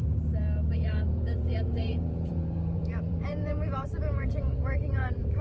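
Car engine and road noise heard from inside the cabin while driving: a steady low hum whose note changes about three and a half seconds in.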